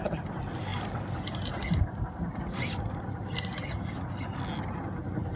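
Spinning reel being cranked under load against a hooked jurel (yellowtail), its gears whirring in repeated pulses with the turns of the handle, over a steady low rumble.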